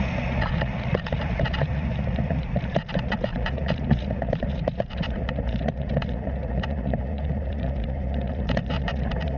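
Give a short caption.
Apollo Jet Star microlight trike's engine and propeller running at low power through a landing roll and taxi.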